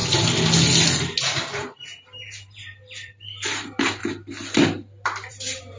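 Kitchen tap running into a steel sink for about a second and a half, then shut off. Light clicks and knocks follow as a plastic jar is opened and a steel spoon is taken from a hanging rack, with one sharper knock near the middle, over a steady low hum.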